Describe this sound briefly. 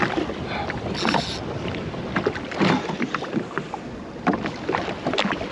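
Water slapping and lapping irregularly against the hull of a drifting Sea-Doo jet ski.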